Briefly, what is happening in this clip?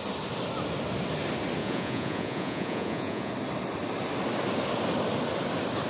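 Small ocean waves breaking and surf washing up a sandy beach.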